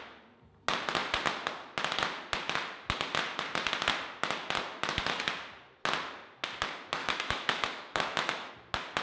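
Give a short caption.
A hanging string of firecrackers going off in a rapid, continuous crackle of sharp bangs.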